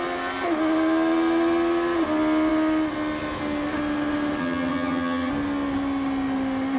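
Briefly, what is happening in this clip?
Kawasaki Ninja ZX-6R's inline-four engine running at road speed, with almost no wind noise.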